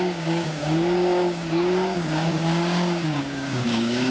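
Off-road 4x4's engine revving hard through mud, its pitch climbing and dropping back about five times in quick succession.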